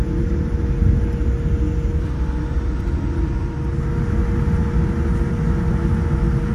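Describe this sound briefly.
Steady low rumble inside a Boeing 787 cabin as the airliner taxis.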